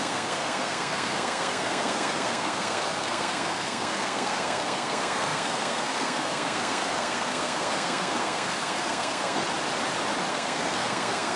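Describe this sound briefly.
Fast-flowing river rushing steadily over rocky rapids.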